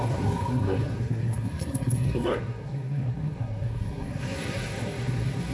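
Road traffic: a vehicle engine running steadily close by, with horns tooting, the sharpest a short toot about two seconds in.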